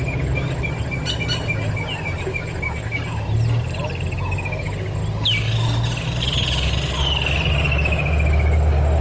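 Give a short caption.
Several birds calling.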